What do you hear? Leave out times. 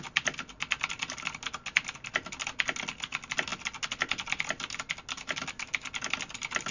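Computer keyboard being typed on.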